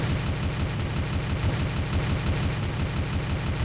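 Automatic gunfire: a loud, rapid, unbroken volley of shots, many a second.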